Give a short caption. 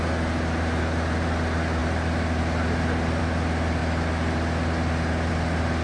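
Light touring aircraft's engine and propeller running at a steady cruise setting, heard inside the cabin as a loud, even drone with a deep low hum.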